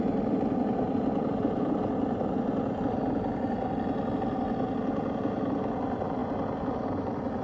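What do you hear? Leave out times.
Electric motor and gear drivetrain of a Traxxas TRX-4 1:10-scale RC crawler whining steadily as it crawls up rock.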